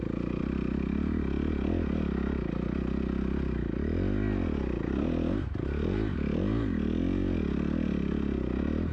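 Kawasaki KX250F four-stroke single-cylinder motocross engine running under throttle while riding, its note rising and falling several times in the second half as the rider works the throttle.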